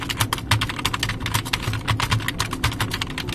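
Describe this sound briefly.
Fast, continuous typing on a computer keyboard: a rapid stream of key clicks broken by a few brief pauses.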